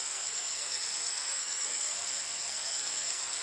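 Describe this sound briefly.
Insect chorus.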